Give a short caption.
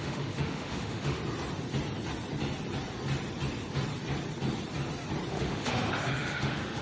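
An exercise machine with moving arm handles being worked hard: a steady, rhythmic mechanical rumble and clatter from its moving parts.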